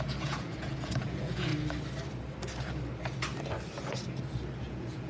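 Papers and a plastic binder being handled: pages rustling, with scattered light taps and clicks.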